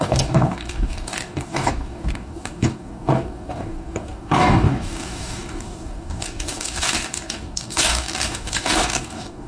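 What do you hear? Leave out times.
Hands tearing open a cardboard Panini Revolution trading-card hobby box and pulling out its foil-wrapped packs: scattered tearing, crinkling and light tapping.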